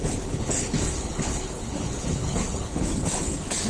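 Mumbai suburban local train running, heard from its open doorway: a steady rumble with irregular sharp clacks of the wheels on the track, the two loudest near the end.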